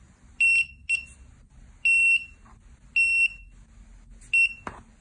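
Small piezo buzzer on an Arduino breadboard beeping at a high, steady pitch: five short beeps of uneven length and spacing. There is a single sharp knock near the end.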